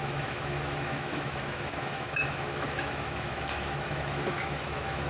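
Metal fork and spoon clinking against a plate while eating: two sharp clinks, about two and a half and three and a half seconds in, and a fainter tap soon after, over a low steady background hum.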